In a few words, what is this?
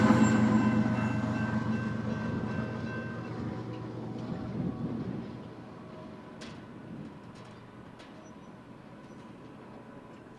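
freight train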